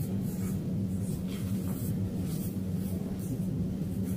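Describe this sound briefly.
Blocks of reformed gym chalk crunching and crumbling as they are squeezed and broken apart by hand in a tub of loose chalk powder: soft scratchy crackles throughout.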